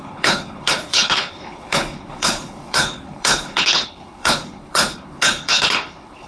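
Hand hammer striking a red-hot bar on an anvil, about two blows a second, each with a short metallic ring. The smith is knocking the corners off the end of the bar at a 45-degree angle to round it.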